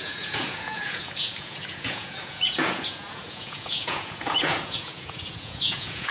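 Bird calls: three short, louder calls, evenly spaced, over faint scattered chirping.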